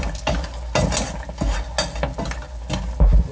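Mussels and large white prawns sizzling in a frying pan while a wooden spoon stirs them, knocking against the shells and the pan every half second or so, with a heavier knock about three seconds in.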